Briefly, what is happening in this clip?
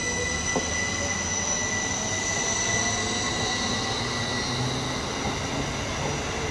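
Northern Class 333 electric multiple unit running past, a steady high-pitched whine over the rumble of its wheels on the rails.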